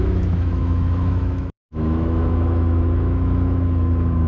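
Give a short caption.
Can-Am X3 side-by-side engine running at low revs while the machine crawls over rock, its pitch rising and falling gently under a steady high whine.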